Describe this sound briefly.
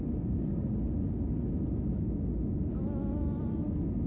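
Jet airliner's engines at takeoff power heard from inside the cabin, a loud steady roar mixed with the rumble of the wheels on the runway during the takeoff roll.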